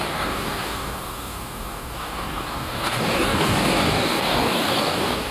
San Juan Playa, Alicante, Spain - (05) Waves at San Juan beach in Alicante
Binaural recording of waves at San Juan beach in Alicante.
recorded with Soundman OKM + Sony D100
posted by Katarzyna Trzeciak
3 November 2016, 13:29